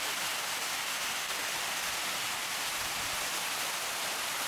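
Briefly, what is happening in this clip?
Grand Cascade fountain jets spraying and splashing into the water of their basins: a steady rushing hiss of falling water.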